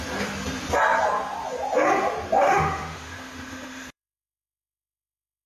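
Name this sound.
dog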